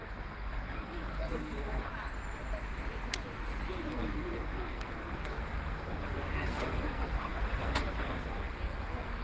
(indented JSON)
{
  "title": "Fangbang Road, Shanghai - at the intersection",
  "date": "2013-12-03 13:39:00",
  "description": "The crowd gathered at the intersection of voice conversations, Traffic Sound, Binaural recording, Zoom H6+ Soundman OKM II",
  "latitude": "31.22",
  "longitude": "121.48",
  "altitude": "14",
  "timezone": "Asia/Shanghai"
}